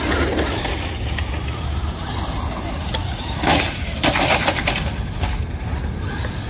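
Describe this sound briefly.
Traxxas Slash 4X4 Ultimate RC truck running over grass, with a steady low rumble throughout.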